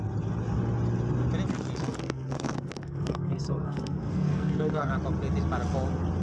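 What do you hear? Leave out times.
Engine and road noise of a moving passenger jeepney heard from inside the crowded cabin: a steady low drone that shifts in pitch a few times as it changes speed.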